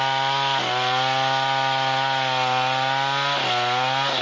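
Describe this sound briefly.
Stihl 070 two-stroke chainsaw cutting into a tree trunk at full throttle.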